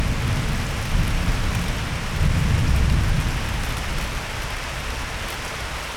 Berlin Bürknerstr., backyard window - it begins to rain
its raining finally
17 July 2010, 02:00